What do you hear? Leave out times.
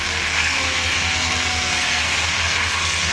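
Ballast hopper wagons rolling slowly past while unloading: a steady loud rush of crushed-rock ballast pouring from the hopper doors onto the track, over a low rumble from the wagons.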